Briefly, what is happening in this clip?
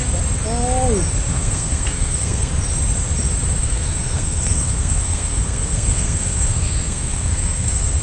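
Outdoor ambience: a steady high-pitched insect drone over a constant low rumble.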